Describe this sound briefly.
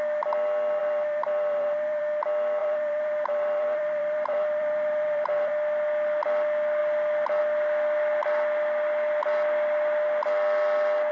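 Shortwave radio tuned to a UTC time-signal station.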